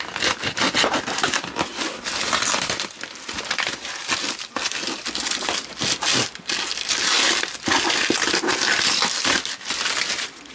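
Clear plastic wrap and packing tape crinkling and tearing as a cardboard shipping box is cut open with a knife. A continuous run of irregular crackles and rasps.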